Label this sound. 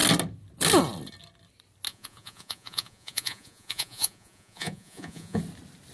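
impact wrench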